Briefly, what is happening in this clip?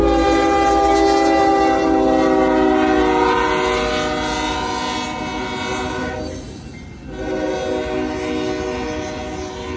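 Union Pacific locomotive's first-generation Nathan K5HL five-chime air horn blowing for a grade crossing: a blast, a shorter one, a long one that drops in pitch as the locomotive goes by, and a last one, each separated by a brief break. Under the last blast the train's freight cars roll past.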